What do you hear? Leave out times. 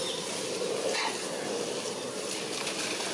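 Forest ambience.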